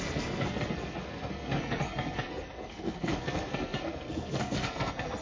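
A rail vehicle running along the track: a steady low rumble with irregular clattering and clanks from the wheels on the rails.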